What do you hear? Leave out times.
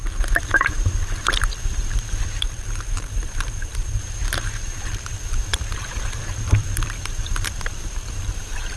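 Muffled low rumble of water moving against a camera's waterproof housing held under water.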